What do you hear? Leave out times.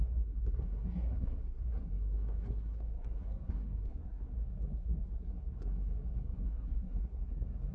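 Off-road vehicle driving a rough trail: a steady low engine and driveline rumble with scattered knocks and rattles as it moves over bumps.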